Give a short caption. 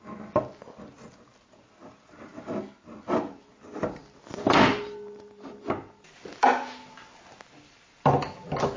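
CNC kit parts (MDF spoilboard panels and the aluminium frame) being handled during assembly on a wooden workbench: scattered knocks, slides and scrapes of wood and metal against wood, with short quiet gaps between them.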